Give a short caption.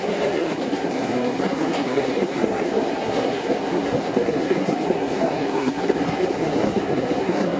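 Vintage passenger carriages of a steam-hauled heritage train rolling along the track, heard from on board: a steady rumble and rattle of wheels on rail.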